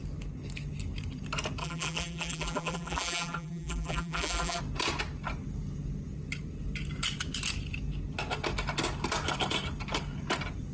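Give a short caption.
A toy container truck being handled by hand: irregular small clicks, taps and rattles of its plastic parts and trailer doors.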